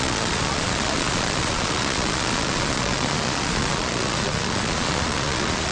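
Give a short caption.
Waterfall plunging into a rock pool close by: a loud, steady rush of falling water.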